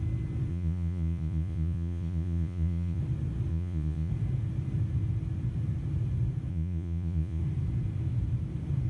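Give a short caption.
Airliner cabin noise during the climb after takeoff.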